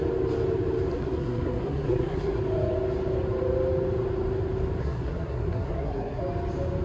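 R62-series New York subway train standing at the platform: a steady low rumble under a constant hum, with a couple of brief faint tones partway through.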